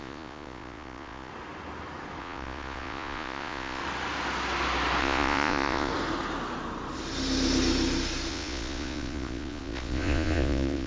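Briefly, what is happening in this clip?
A car approaching and driving past.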